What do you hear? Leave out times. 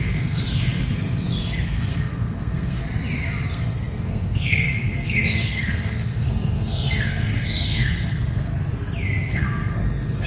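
Birds calling over and over, each call a quick whistle sliding down in pitch, several overlapping, over a steady low hum.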